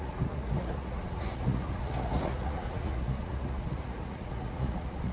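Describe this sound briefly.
Cabin noise of a Class 376 Electrostar electric multiple unit running on the line.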